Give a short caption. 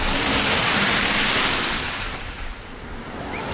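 A car passing on the street.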